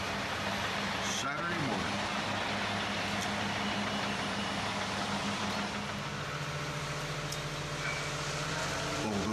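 Diesel engines of heavy earthmoving equipment running in the distance, a steady hum that drops a little in pitch about six seconds in.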